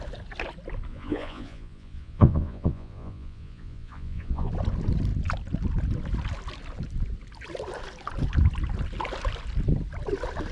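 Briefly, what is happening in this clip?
Kayak paddling: a double-bladed paddle dipping and pulling through the water in uneven strokes, with splashing and dripping off the blades. A few sharp knocks come in among the strokes.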